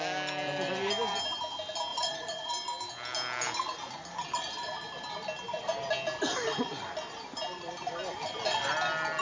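A large flock of Valais Blacknose sheep bleating, many calls overlapping, with a few loud close bleats. Bells clank and ring among them.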